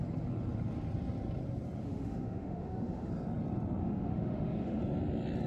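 Several small motorcycle engines running together as a group rides across sand, a steady, dense low engine noise.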